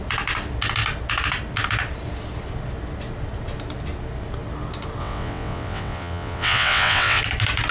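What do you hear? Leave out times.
Fast typing on a Novelkeys NK87 aluminum-case mechanical keyboard with Glorious Panda tactile switches and GMK keycaps: a dense, continuous run of key clicks. A few short bursts of keystrokes come first.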